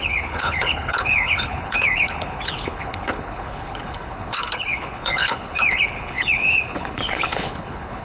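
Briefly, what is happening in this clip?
Sharp metal clinks and clicks of a wrench working a steel screw hook as it is turned into a wooden post, irregular and scattered. Short chirps repeat steadily in the background.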